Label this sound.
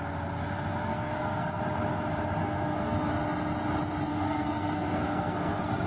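tractor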